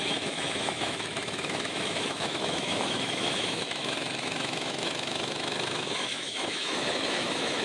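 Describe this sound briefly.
Mini bike's small single-cylinder engine running with a rattly note as the bike is ridden, its pitch shifting up and down with the throttle.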